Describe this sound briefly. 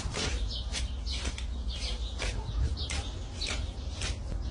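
Farrier's hoof work on a horse's hoof: a long run of scattered sharp clicks and snips from tools on the hoof, with a few dull knocks.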